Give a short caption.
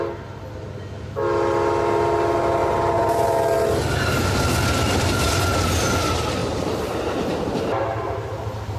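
Diesel freight locomotive air horn sounding a chord.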